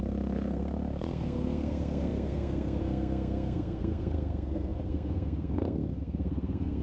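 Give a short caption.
Yamaha Raptor 700 ATV single-cylinder engines running on a dirt trail, the throttle opening and closing so the engine note rises in surges several times, with rattling from the quad over rough ground.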